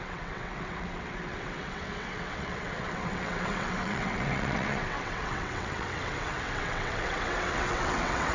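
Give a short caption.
Steady street traffic noise.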